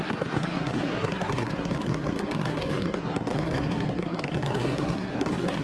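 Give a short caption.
Fireworks display: a dense, unbroken barrage of aerial shell bursts and crackling, with no let-up in loudness.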